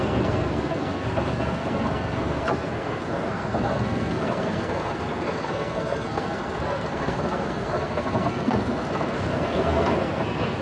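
Small sailboat's engine running steadily at low speed, with four short sharp knocks spread through.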